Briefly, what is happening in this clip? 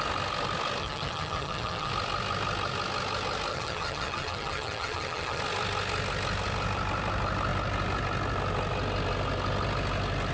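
The 7.3-litre Power Stroke V8 turbo diesel of a 2002 Ford Excursion idling steadily.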